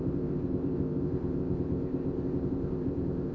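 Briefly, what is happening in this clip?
Steady low cabin noise of a jet airliner in cruise flight, the hum of engines and airflow heard from a window seat.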